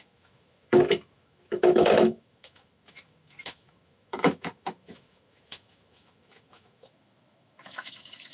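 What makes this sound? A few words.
pouring liquid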